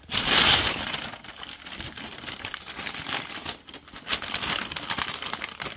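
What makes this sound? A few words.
paper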